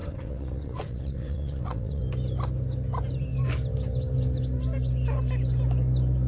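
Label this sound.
chicken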